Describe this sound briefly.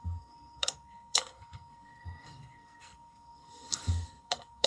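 Sparse clicking at a computer.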